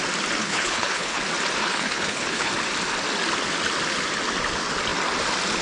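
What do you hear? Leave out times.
Running water of a small spring creek: a steady, even rush.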